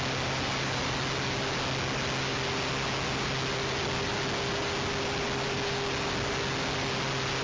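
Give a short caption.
Onboard sound of a radio-controlled Cessna Skywagon model in flight: loud rushing wind and propeller noise on the microphone over the motor's steady hum.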